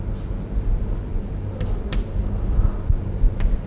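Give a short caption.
Chalk on a blackboard: short scratching strokes and sharp taps as lines, arrowheads and letters are drawn, over a low steady hum.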